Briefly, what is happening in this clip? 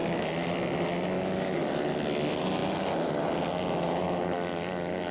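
Several 150 cc dirt-track kart engines racing together, their pitches overlapping and rising and falling continually as the karts accelerate and lift off through the corners.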